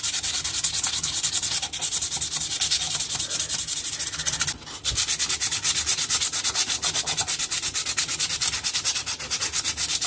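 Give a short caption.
Metal scissors blade being hand-sanded with silicon carbide abrasive paper: quick back-and-forth rasping strokes.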